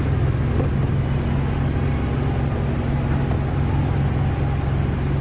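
Steady, loud mechanical hum with a strong low droning tone and a couple of fainter held tones above it, unchanging throughout.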